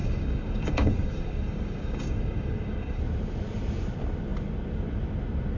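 Steady low rumble of a vehicle driving, with one sharp knock about half a second in.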